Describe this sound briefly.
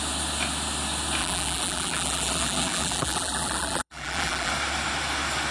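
Tata Hitachi 200 tracked excavator's diesel engine running steadily under load while digging soil, with a few sharp knocks.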